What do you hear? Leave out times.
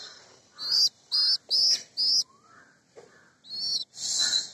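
Racing pigeon squabs peeping.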